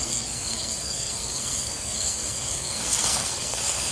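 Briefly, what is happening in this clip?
Insects chirping outdoors.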